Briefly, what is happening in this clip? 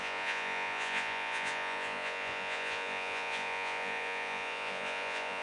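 Battery-powered toy vacuum cleaner running: a small motor's steady whine, with many small clicks and rattles from the plastic pieces spinning inside its clear chamber.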